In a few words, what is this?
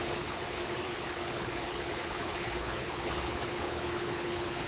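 outdoor ambience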